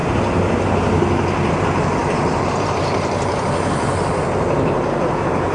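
Diesel passenger train running past: a steady rumble of engine and wheels with a low hum, holding even throughout.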